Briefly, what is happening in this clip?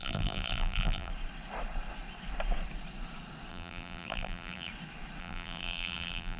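Clicking and rattling of fishing tackle handled in the hands while a soft-plastic bait is worked onto a hook.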